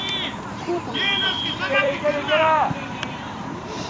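Children's voices shouting and calling out across a youth soccer pitch during play: several short high calls, one held for about half a second about a second in.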